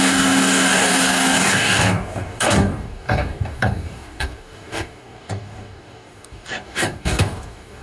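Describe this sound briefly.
Power drill running steadily in two bursts.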